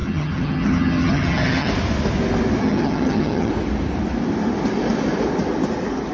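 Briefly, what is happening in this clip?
Passenger train hauled by ONCF electric locomotive E-1473 passing close by.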